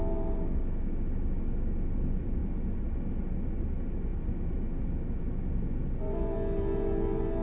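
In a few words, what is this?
train horn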